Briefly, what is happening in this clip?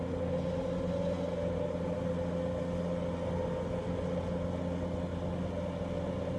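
Bobcat skid-steer loader's engine running steadily, heard from inside the cab.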